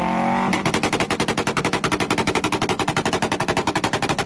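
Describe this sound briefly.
Honda's engine revving up.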